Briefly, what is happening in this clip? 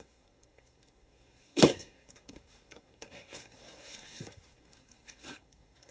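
A cardboard box and its paper packaging being handled and opened: scattered rustling with a few sharp knocks and snaps.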